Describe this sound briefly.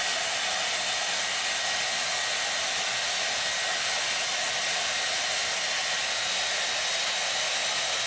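Handheld hair dryer blowing steadily with an even whoosh and a faint high whine.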